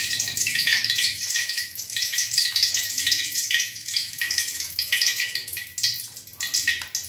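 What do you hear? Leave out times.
Hot cooking oil in a wok sizzling and crackling around fried tofu martabak as they are lifted out and drained in a wire strainer.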